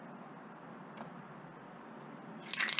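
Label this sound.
spray can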